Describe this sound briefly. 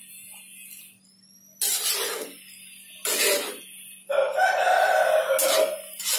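Metal spatula scraping against a large metal pot as a vegetable curry is stirred, in several short, loud scrapes.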